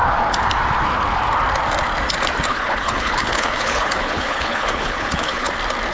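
Mountain bike tyres rolling over a gravel road: a steady rushing noise with many small ticks of gravel and bike rattle scattered through it.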